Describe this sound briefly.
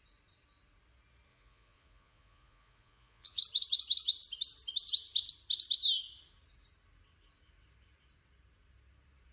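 European goldfinch singing.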